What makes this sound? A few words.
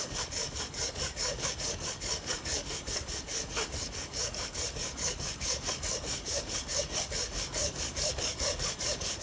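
file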